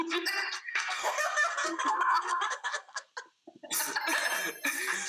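Two people laughing and giggling, in two spells with a brief pause about three and a half seconds in.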